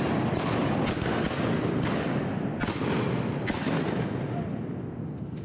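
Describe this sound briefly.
Waterfowl calling faintly.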